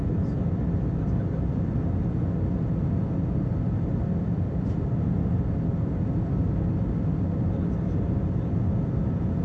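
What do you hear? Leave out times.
Steady low drone inside the cabin of an Airbus A320-200 in flight, heard from a seat over the wing: jet engine and airflow noise, unchanging throughout.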